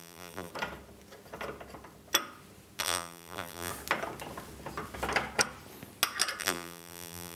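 Allen key tightening the screw that holds a threaded Morse taper end mill in a steel tool holder: irregular small metallic clicks and scrapes, with a sharp click about two seconds in and a quick run of clicks about four and a half to six and a half seconds in.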